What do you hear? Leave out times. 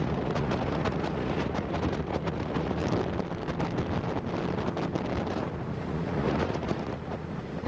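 Motorboat engine running steadily as it tows a surfer, its hum half-buried under wind buffeting the microphone and the rush of water.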